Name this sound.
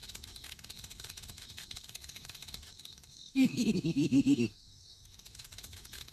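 motor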